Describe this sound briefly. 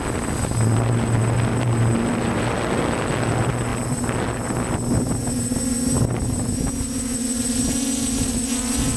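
Multirotor drone's electric motors and propellers running steadily in flight, heard from a camera mounted on the craft: a constant hum under a dense rush of air, with a thin high whine.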